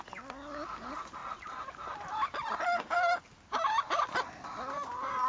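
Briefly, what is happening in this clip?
Backyard chickens clucking and calling over one another in a steady run of wavering calls.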